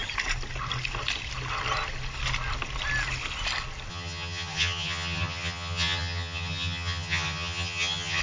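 Kayak paddle strokes: the blade dipping and water splashing, dripping and lapping at the hull in many small spatters and clicks, over a low steady rumble.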